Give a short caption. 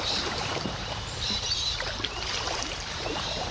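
Kayak paddle strokes, with water splashing and dripping off the blades in irregular bursts, over a steady low rumble of wind on the microphone.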